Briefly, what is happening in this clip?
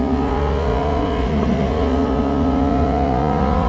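2022 Yamaha R1 crossplane inline-four engine through an SC-Project aftermarket exhaust, running on the move, its revs climbing and falling repeatedly as the bike accelerates and slows.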